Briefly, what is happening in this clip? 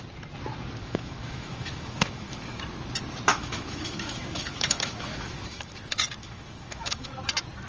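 Scattered faint metallic clicks and ticks as a steel brake cable and a hex key are handled at a bicycle disc brake caliper while the cable is loosened and pulled free.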